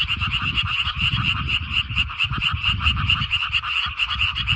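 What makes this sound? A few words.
frog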